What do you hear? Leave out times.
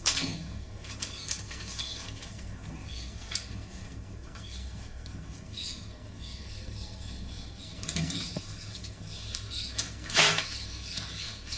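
Irregular small clicks and rustles of electrical wire being handled and worked with pliers, a few sharper snaps among them.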